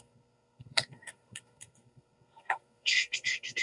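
Stylus tapping and scratching on a graphics tablet while brushing shadows in: scattered faint clicks, then a quick run of short scratchy strokes about two and a half seconds in.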